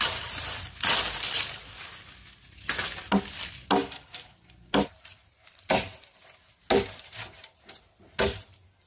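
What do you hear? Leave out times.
Irregular sharp chopping strikes of a blade cutting through sugarcane stalks, with crisp cracks between them.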